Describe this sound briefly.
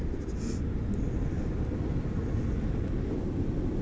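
Steady wind rush buffeting the microphone, with tyre roar, from a Delfast Top 3.0 electric dirt bike ridden at full throttle on a paved road.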